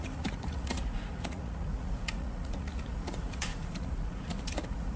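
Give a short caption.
Computer keyboard keys clicking one at a time, slowly and irregularly, as a web address is typed, over a steady low hum.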